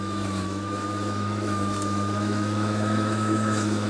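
Atlas 80V cordless brushless 21-inch self-propelled lawn mower running as it is pushed through grass: a steady electric hum with a thin high whine that rises slightly in pitch.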